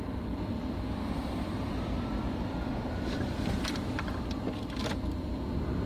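Car engine running steadily, heard from inside the cabin as a low rumble, with a few light clicks midway. It grows louder just before the end.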